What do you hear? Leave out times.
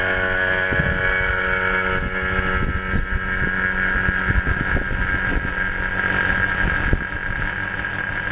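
Vacuum pump running steadily as it draws a vacuum on a laboratory planetary mixer's sealed bowl: an even mechanical hum with steady tones.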